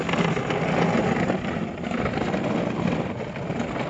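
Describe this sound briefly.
Home-built track-driven remote-control snow plow running, its electric drive motors whirring and tracks and blade scraping through snow.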